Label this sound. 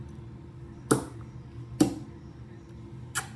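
lip smack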